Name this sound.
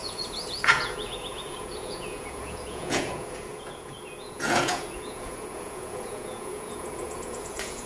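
spoon on pot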